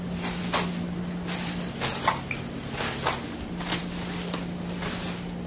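Irregular soft clicks and knocks, about a dozen, over a low steady hum.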